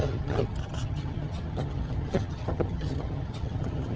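Plastic engine air filter housing and panel air filter being handled as the filter is taken out: scattered light clicks and rustles over a steady low rumble.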